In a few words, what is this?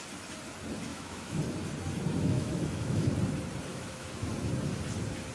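thunderstorm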